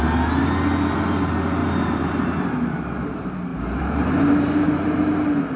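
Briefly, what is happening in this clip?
Remote-control toy bulldozer driving on gravel: its electric drive motors and gearboxes whine, the pitch rising and falling again and again as it starts, stops and changes speed, with spells of low rumble in between.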